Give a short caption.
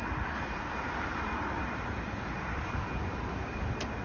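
Jet airliner's engines at takeoff thrust, a steady rumble as the plane climbs away.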